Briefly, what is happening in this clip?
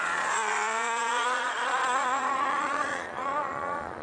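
HPI MT2 nitro RC truck's small glow-fuel engine running at high revs as the truck races in and passes close by: the pitch climbs as it nears.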